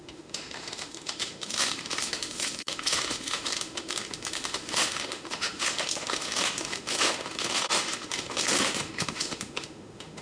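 Crinkling and crackling of a trading-card pack's foil wrapper being handled and opened, with cards shuffled in hand. A fast run of small crackles starts about half a second in and dies down near the end.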